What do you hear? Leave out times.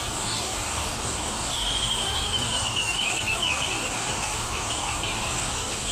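Outdoor ambience.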